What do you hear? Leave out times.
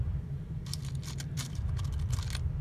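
Small craft pieces being handled on a work surface.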